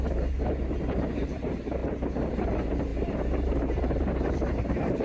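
Steady low drone of a fishing boat's engine running, with wind buffeting the microphone.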